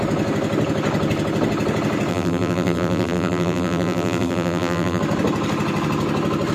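A small wooden fishing boat's engine running steadily with a fast, even chug.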